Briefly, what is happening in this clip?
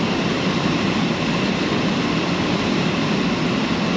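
Scanmaskin 32 World Series electric concrete floor grinder running and grinding off a concrete overlay.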